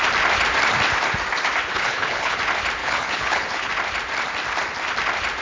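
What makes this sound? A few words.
applause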